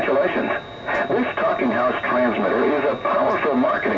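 A spoken message playing through a Tecsun PL-880 portable radio's speaker, received on the AM band from a Talking House TH5 low-power transmitter. The voice has no bass and has a faint steady high whistle under it.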